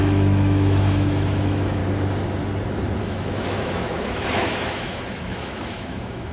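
Heavy ocean surf breaking against a concrete breakwater wall, with one louder crash of a wave throwing spray over the wall about four and a half seconds in.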